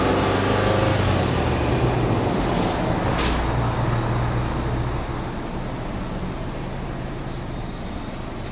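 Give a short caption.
Subaru Legacy 2.0GT's turbocharged EJ20 flat-four engine heard at the dual exhaust, running at idle.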